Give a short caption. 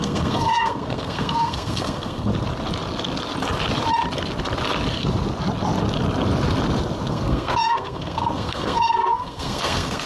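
Cross-country mountain bike ridden fast over rough dirt and gravel singletrack: wind rushing over the microphone, tyres running on the trail and the bike rattling over bumps. Brief squeaks come now and then.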